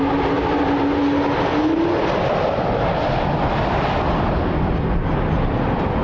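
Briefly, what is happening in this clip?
Jet engines of a Boeing 737-700 airliner (CFM56-7B turbofans) running loud and steady as it lands.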